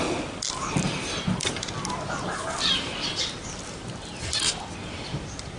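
A few sharp metal clicks of tongue-and-groove pliers being worked to crimp a copper cable lug onto a welding lead, standing in for a proper crimping tool, with birds chirping in the background.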